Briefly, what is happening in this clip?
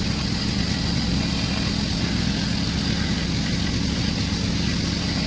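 Angle grinder fitted with a belt sander attachment running steadily, sanding carved wood, with an even motor whine and no pauses.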